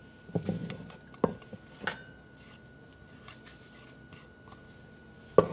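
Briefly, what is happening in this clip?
A metal box grater and a metal mixing bowl clanking and knocking as grated vegan cheese is handled into the bowl. The knocks are scattered.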